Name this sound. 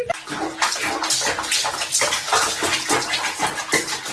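bathwater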